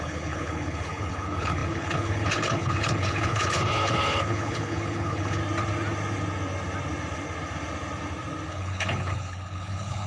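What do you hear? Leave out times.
Komatsu PC200 hydraulic excavator's diesel engine running steadily as it digs and loads earth, with occasional sharp knocks of the bucket.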